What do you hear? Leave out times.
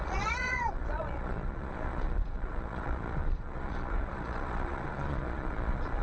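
Steady road and engine noise inside a car's cabin, cruising at a constant speed, with a low rumble underneath.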